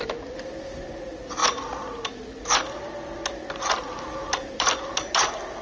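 Desk telephone handled and dialled: a string of short, sharp plastic clicks and clacks at uneven intervals, over a faint, slightly wavering low hum.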